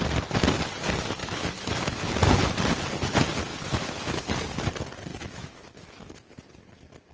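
Rustling and crackling of fabric and craft materials being handled, a dense run of irregular crackles that dies away over the last couple of seconds.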